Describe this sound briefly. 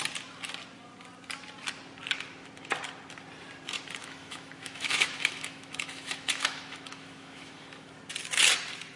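Baking paper crinkling and being trimmed with scissors: a run of short, irregular crisp rustles and snips.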